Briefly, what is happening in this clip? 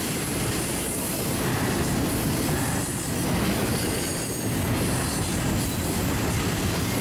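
Double-stack intermodal freight cars rolling past: a steady rumble of steel wheels on rail.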